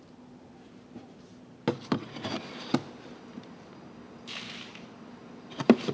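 A small metal bowl scooping dry rub out of a plastic container: a few sharp clacks and knocks of the bowl against the tub with rustling scrapes, and a brief hiss of the powdery rub pouring out about halfway through.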